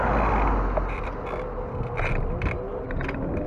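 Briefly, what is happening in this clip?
Street traffic.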